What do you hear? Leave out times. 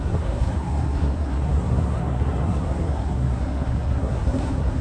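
Steady low drone of a semi-truck's diesel engine and road noise, heard from inside the cab at highway speed, with a couple of brief knocks.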